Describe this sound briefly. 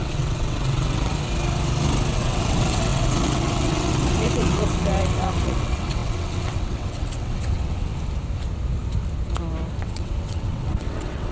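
Steady low rumble of outdoor road traffic, with a woman talking over it.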